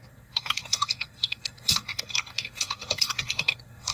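Typing on a computer keyboard: a quick run of key clicks starting about half a second in, with one louder key press about two seconds in.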